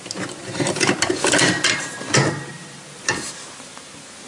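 Light metallic clicks and ticks as the small toothed locknut on the dishwasher's electrical cable connector is turned off by hand, the cable and its connector rattling against the bracket. The clicks come irregularly for about three seconds, then die away.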